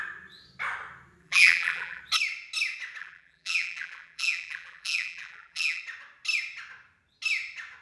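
Gray francolin calling: a run of about eleven loud, harsh notes, each starting high and falling away, repeated about one and a half times a second.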